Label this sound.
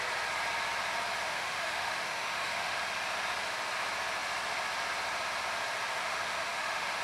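motorcycle engine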